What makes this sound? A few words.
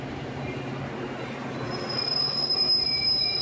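train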